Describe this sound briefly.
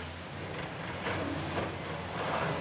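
Caterpillar 390D excavator's diesel engine running steadily under load as the bucket works at a building wall, with loud crashes and clatter of concrete and rubble breaking away and falling at irregular intervals.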